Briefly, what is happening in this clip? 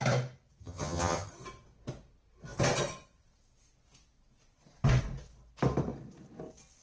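Knocks and clatter of a stainless steel stockpot and a large slab of raw pork being handled on a wooden cutting board.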